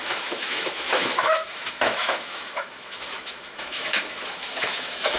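Rustling and scattered light knocks of hands rummaging through a fabric backpack and pulling out a folder.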